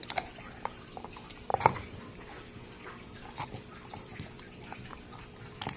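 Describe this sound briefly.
Retriever dog chewing a meat bone: irregular crunches and sharp clicks of teeth on bone, spaced unevenly, some much louder than others.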